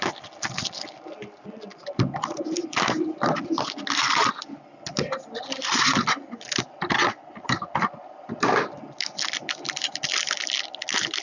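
Plastic wrapping on hockey card boxes and packs crinkling and tearing as they are unwrapped and handled, in quick irregular crackles and rustles.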